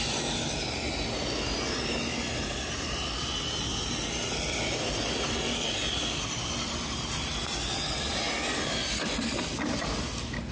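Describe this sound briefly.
Traxxas TRX-4 Sport RC crawler driving on concrete, its electric motor and drivetrain whining and rising and falling in pitch with the throttle.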